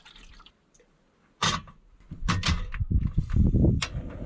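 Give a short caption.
Knocks and clatter as a portable gas camp stove and a metal kettle are set down on a wooden board.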